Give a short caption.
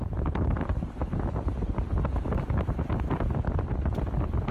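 Heavy wind buffeting the microphone from a moving vehicle, over a continuous low road rumble with many quick knocks and rattles as the vehicle jolts along a rough dirt road.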